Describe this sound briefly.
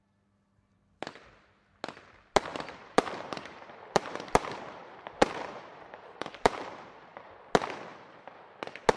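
Weco Little Inferno firework battery (16 mm, 15 shots) firing. A quick run of sharp bangs from the tubes launching and the shells bursting, with crackling after the breaks.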